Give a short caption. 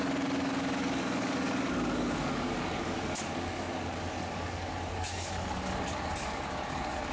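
Steyr 6x6 trial truck's diesel engine pulling under load at crawling speed.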